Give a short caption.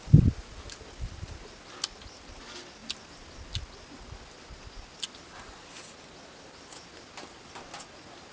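Close-miked chewing: scattered short clicks and smacks as a mouthful of rice and chewy grilled pork pickle is eaten.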